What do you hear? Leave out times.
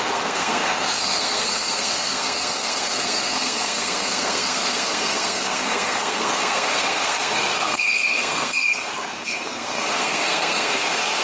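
CNC lathe turning metal, with a steady hiss of spindle, cutting and coolant; a brass tube is turning under the tool.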